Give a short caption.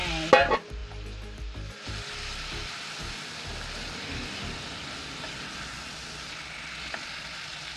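Food frying and sizzling in a frying pan on a gas stove while it is stirred, the utensil scraping and clicking against the pan.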